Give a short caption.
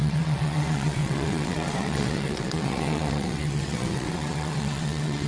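Electric gearmotor driving a heavy-duty square-top turntable, running with a steady low hum as the top rotates.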